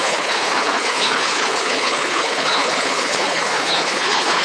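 Outdoor street ambience while walking: a steady hiss of background noise, with faint short high chirps every second or so.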